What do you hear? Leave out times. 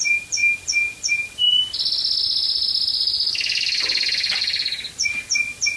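A songbird singing in phrases: a high trill.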